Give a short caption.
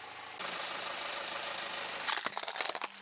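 Car engine idling as a tyre rolls slowly onto small plastic objects on pavement, with sharp cracks and crunches as they are crushed.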